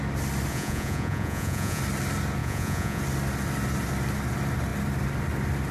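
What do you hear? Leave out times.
Pressure washer running, a steady motor hum under the hiss of its high-pressure water jet spraying the top of a column. The hiss thins and returns several times as the jet moves.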